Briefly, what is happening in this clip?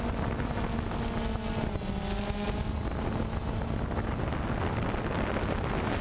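DJI Phantom 2 quadcopter's motors and propellers buzzing steadily in flight, heard close up from the camera on the drone, the pitch wavering as it manoeuvres. Wind noise on the microphone underneath.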